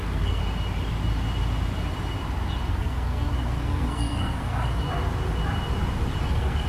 Fuqian Rd., Miaoli City - Next to the tracks
The train runs through, Next to the tracks, Bird sound, Traffic sound
Zoom H2n MS+XY +Spatial audio
Miaoli County, Taiwan, March 2017